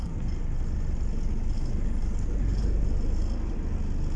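Low, steady rumble of a city bus's engine and running gear, heard from inside the passenger cabin.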